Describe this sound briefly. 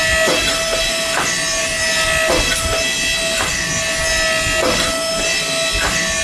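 Homemade hydraulic forging press running with a steady whine from its pump.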